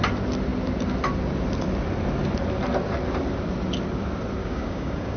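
Steady motor-vehicle engine and road noise, with a few short clicks.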